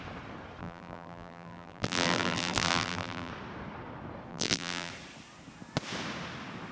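Aerial fireworks bursting overhead: about five sharp bangs, two of them close together near the middle. Each bang trails off in a long echoing rumble.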